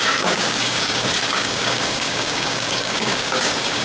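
Broth bubbling in a steel shabu-shabu pot on a portable burner, a steady hiss with a few short clicks of a utensil working in the pot.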